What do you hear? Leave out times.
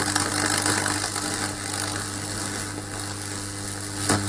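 High-voltage transformer humming steadily while electricity arcs across a wetted wooden bowl, crackling and sizzling as it burns fractal patterns into the wood.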